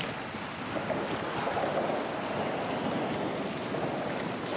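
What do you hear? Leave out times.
Wind buffeting the microphone over choppy sea water: a steady rushing noise that swells and eases.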